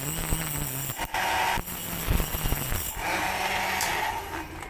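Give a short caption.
Handheld rotary tool with a thin cutting disc cutting and grinding the tip of a steel nail, a gritty hiss of disc on metal over a motor hum that rises and falls with the load.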